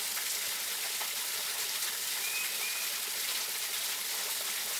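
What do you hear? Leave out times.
Steady splashing hiss of a small waterfall.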